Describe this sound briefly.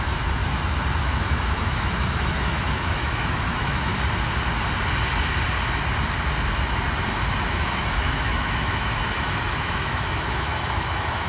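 Jet airliner engine noise.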